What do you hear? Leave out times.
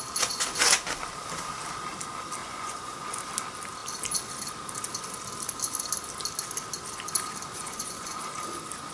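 Cat pawing at and mouthing a moth on a wooden floor: scattered small taps, scuffles and light jingling rattles.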